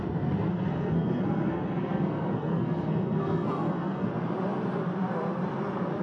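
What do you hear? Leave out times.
Many banger racing cars' engines running together as a big pack drives round, a steady dense din of overlapping engine notes.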